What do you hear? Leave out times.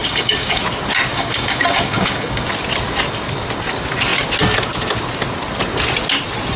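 Hand tools clinking and clicking against metal parts as a wrench works nuts loose on an alternator in an engine bay.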